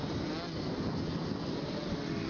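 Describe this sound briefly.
Several small two-stroke moped engines racing at once, their pitches overlapping and rising and falling as they rev up and back off.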